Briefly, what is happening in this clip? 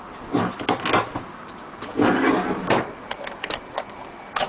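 Irregular clicks, knocks, rattles and short scrapes from the case and metal parts of a His Master's Voice portable gramophone being handled.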